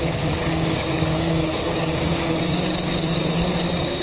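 Steady motor hum with a constant low pitch and a faint high whine above it, unchanging throughout.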